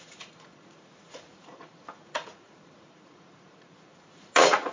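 Handling noise: a few light clicks and knocks, then a loud rattling clatter of about half a second near the end. The compressor is not running.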